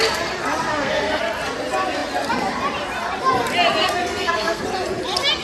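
Chatter of many children's voices talking at once, no single voice clear.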